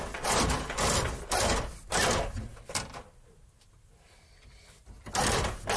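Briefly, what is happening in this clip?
Wire snake (fish tape) being pushed by hand through electrical conduit.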